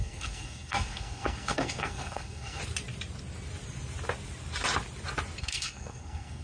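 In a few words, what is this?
climbing gear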